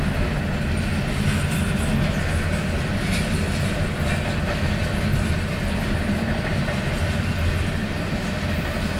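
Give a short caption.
Freight train cars rolling past on the rails at a steady speed, a continuous low rumble without pause.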